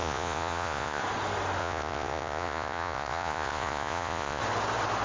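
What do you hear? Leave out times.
Street traffic: a steady wash of road noise from passing cars over a constant low hum.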